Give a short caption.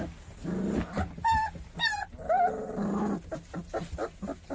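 Three-week-old puppies whimpering.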